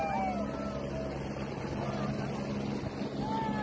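A helicopter hovers low with a steady engine and rotor drone. People shout and call out over it in long, drawn-out cries.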